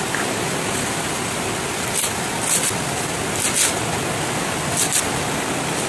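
Kitchen knife chopping celery on a wooden cutting board: a handful of short, sharp taps, mostly in quick pairs, over a faint steady hiss.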